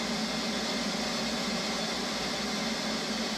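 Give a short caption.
Television static: a steady, even hiss that never changes, with a low buzz underneath.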